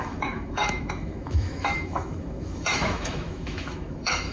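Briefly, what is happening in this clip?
Small ceramic bowls clinking and tapping in irregular, sharp knocks, some with a short ring, as meat is dipped in egg yolk and worked in flour.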